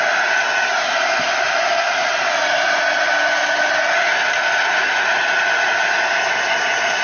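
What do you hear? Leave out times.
A handheld electric dryer blowing: a steady rush of air with a high, steady whine, used to dry freshly stamped ink on a page.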